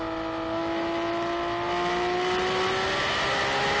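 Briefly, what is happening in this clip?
Car engine pulling hard, its pitch climbing slowly through long stretches of rising revs.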